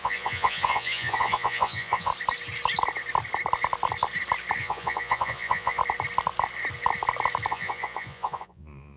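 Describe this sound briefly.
Film soundtrack of a dense, rapid pulsing chorus, like many small clicks packed together.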